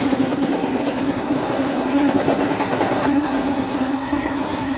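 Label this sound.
freight train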